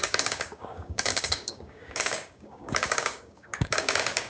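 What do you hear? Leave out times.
Magazine cap of a Hatsan Escort semi-automatic shotgun being screwed down the magazine tube by hand.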